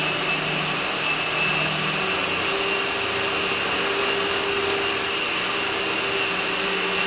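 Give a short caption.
Handheld electric core drill running steadily with a high motor whine, its core bit cutting into the sump's concrete wall.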